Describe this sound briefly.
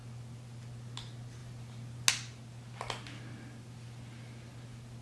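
Plastic shell of a GM key fob clicking as a small screwdriver pries its two halves apart around the seam.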